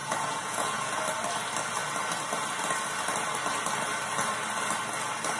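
A large conference audience applauding steadily, heard through a television's speaker.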